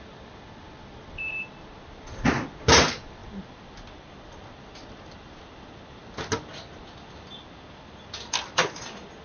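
Drink vending machine dispensing a bottle: a short beep as the selection button is pressed, then the bottle drops into the delivery bin with two loud thuds. Later come sharp plastic clacks as the bin's flap is pushed open and the bottle is pulled out.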